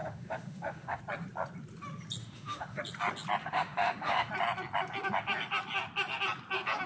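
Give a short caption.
A series of animal calls. First, cheetah sounds with quick repeated calls over a low steady rumble.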